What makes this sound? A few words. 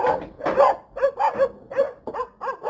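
dog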